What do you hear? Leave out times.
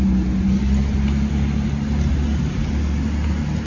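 Steady low rumble and hum of motor traffic, with engine and road noise heard while moving along a busy city street.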